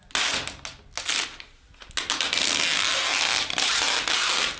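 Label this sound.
plastic film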